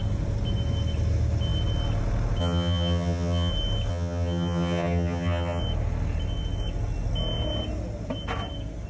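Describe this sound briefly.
Pneumatic-tyred road roller's diesel engine running as the roller compacts fresh asphalt.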